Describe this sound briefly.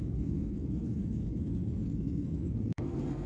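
Jet airliner cabin noise: a loud, steady low rumble of engines and airflow heard from a window seat during the climb after takeoff.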